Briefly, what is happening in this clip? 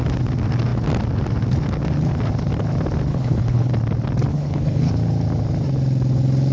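Motorcycle engine running at road speed, with wind noise on the microphone.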